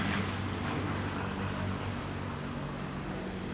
Koto island, Taiwan - Standing on the embankment side
Standing on the embankment side, Aircraft flying through, Sound of the waves
Zoom H2n MS +XY